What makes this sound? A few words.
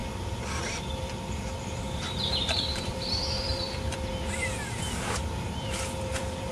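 bird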